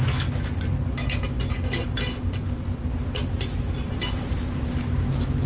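Clear plastic bags crinkling, with irregular light clinks as finished kettle pieces are handled and packed, over a steady low hum.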